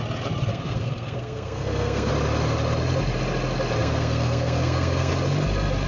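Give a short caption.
John Deere farm tractor's diesel engine running under load as it hauls a loaded soil trolley, its note and level changing several times as it revs up and settles.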